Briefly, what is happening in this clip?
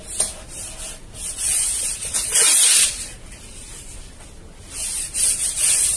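Masking tape being pulled off the roll along a drywall board.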